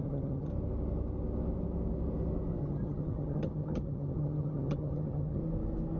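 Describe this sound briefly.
Road vehicle driving.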